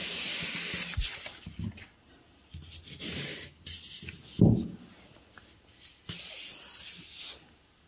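A sheet of calligraphy paper being slid and shifted by hand across the desk, rustling in three short spells. A single dull thump comes about halfway through and is the loudest sound.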